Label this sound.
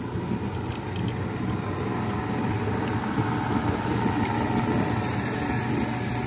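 model train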